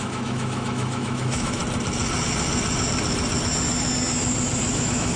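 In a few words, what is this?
bandsaw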